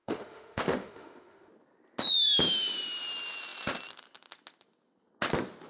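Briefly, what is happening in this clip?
A 25-shot, calibre-30 fireworks cake firing its shots one after another.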